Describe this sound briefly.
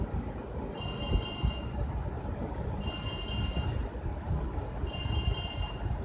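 A telephone ringing.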